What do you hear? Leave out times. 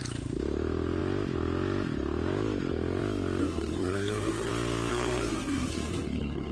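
ATV (quad bike) engine running under load.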